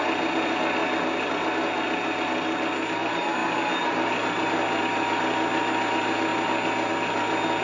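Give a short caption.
Engine sound module in an RC Yak-12 model playing a simulated aircraft piston engine idling through its speaker, a steady mechanical running noise.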